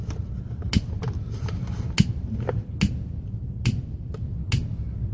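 A hand-held lighter being clicked over and over, a sharp click about once a second, while it struggles to light the newspaper under a charcoal chimney starter; the owner takes it for a worn-out lighter.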